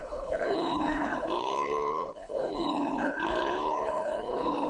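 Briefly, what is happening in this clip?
Male black howler monkey howling.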